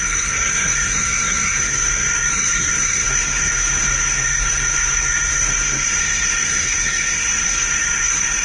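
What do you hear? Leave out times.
Electric Mini Titan RC helicopter in flight, heard from a camera mounted on its frame.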